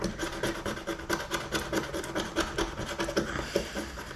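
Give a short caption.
Scratching the coating off a paper scratch-off card with a thin handheld scratcher: quick, continuous scraping strokes.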